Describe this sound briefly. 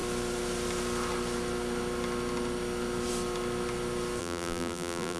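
Steady electrical hum over faint room tone, with a few soft clicks.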